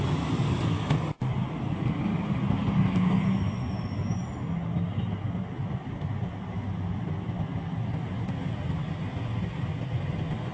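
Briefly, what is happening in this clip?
Street traffic of motor scooters and cars: small engines running steadily close by, with a broad road rumble.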